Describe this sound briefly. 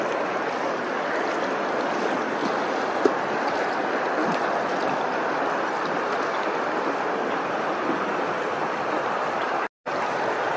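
Steady rushing wash of open water, with no bird calls standing out.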